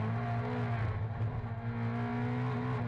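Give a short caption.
Toyota race car's engine heard from inside its cockpit, running hard at high revs for long stretches.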